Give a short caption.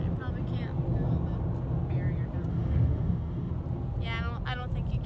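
Steady low road and engine rumble heard inside a car's cabin while driving on a highway, with faint snatches of voices now and then.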